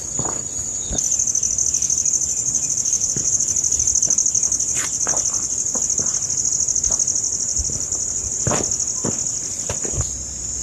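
Crickets trilling in a steady high-pitched chorus, which grows louder about a second in and eases near the end. A few faint ticks sound over it.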